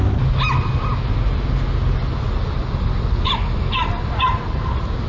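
A few short, high-pitched animal calls, two about half a second in and three more past the middle, over a steady low rumble of wind on the microphone.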